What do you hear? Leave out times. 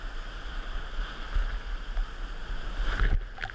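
Whitewater rapids rushing loudly around a kayak running a steep rapid, with splashing at the bow and paddle.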